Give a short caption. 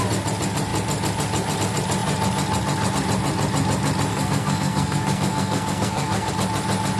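CNY E900 portable embroidery machine stitching out a design on a test run after repair, running steadily with a fast even needle rhythm.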